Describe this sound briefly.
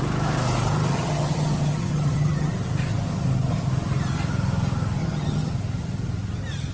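A motor engine running steadily in the background.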